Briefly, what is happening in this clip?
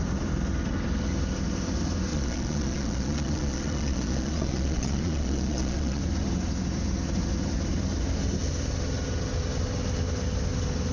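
Vehicle engine and road noise heard from inside the cab while driving, a steady low rumble.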